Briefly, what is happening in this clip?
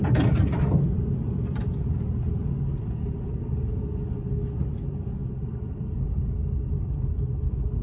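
HGV's diesel engine running at low revs, heard from inside the cab as a steady low rumble as the lorry creeps along.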